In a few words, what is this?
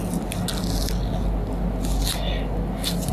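clicks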